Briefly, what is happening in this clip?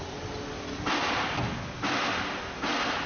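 Loaded hand pallet truck rolled onto the steel base of a pallet clamp changer.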